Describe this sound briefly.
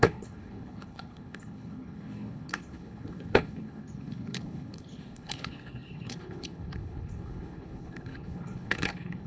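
Chicken eggs being cracked open one after another over a metal mixing bowl: a string of sharp, irregular shell cracks, several of them loud.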